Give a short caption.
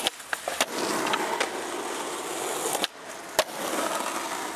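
Skateboards rolling on asphalt with a steady hiss of the wheels, broken by sharp clacks and knocks as boards pop, strike a wooden box obstacle and land.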